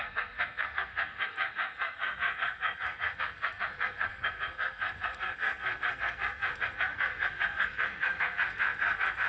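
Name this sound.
model locomotive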